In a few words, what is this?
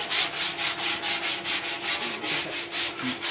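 rubbing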